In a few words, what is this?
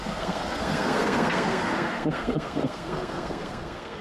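waves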